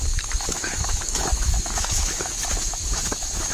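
Footsteps on a leaf-strewn forest path, irregular crunching and scuffing of dry leaves underfoot, over a steady high-pitched drone of insects.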